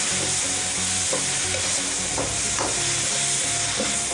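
Onions, garlic, ginger and chilis sizzling in a hot wok with sweet soy sauce just added, a steady high hiss. A spatula stirs them, scraping and knocking against the wok several times.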